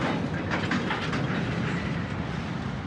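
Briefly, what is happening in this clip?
Freight cars rolling by slowly with a steady rumble and wheels clacking over rail joints.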